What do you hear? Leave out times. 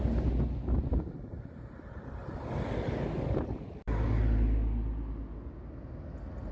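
Heavy show trucks, Scania tractor units among them, driving past one after another.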